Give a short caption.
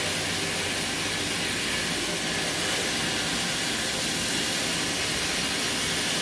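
Horizontal band sawmill cutting lengthwise through a squared timber log: the running blade and its motor make a steady, high-pitched hissing whine that holds level throughout.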